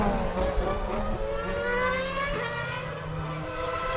Silverstone, UK - F1 Cars at corner
F1 Cars at screeching past a corner at Silverstone.
Recorded using a Zoom H4N
Towcester, UK, 8 July 2012